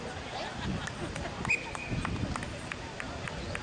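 Distant voices of players and spectators at an outdoor match over a low rumble, with scattered sharp knocks and a short high tone just under two seconds in.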